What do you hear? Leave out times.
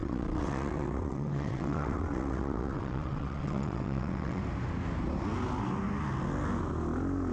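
Honda CRF450R's single-cylinder four-stroke engine revving up and down over and over, heard close from on board as the bike is ridden around a dirt motocross track.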